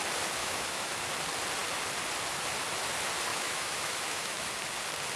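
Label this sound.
rain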